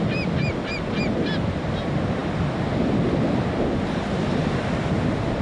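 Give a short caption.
Ocean surf washing onto a beach, a steady rush that swells and eases.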